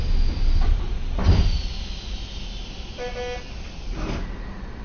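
Hokuso 7500-series commuter train stopped at a station: a short two-tone door chime sounds twice about three seconds in, and the doors shut with a thud near the end, ahead of departure. A softer thump comes about one and a half seconds in.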